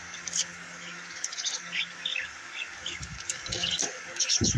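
A flock of budgerigars chirping: scattered short, high chirps that grow busier in the last two seconds, with a low bump about four and a half seconds in.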